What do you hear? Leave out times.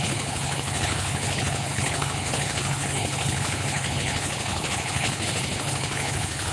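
Sawmill band saw running steadily as its blade rips lengthwise through a log, a continuous machine drone with a strong low hum.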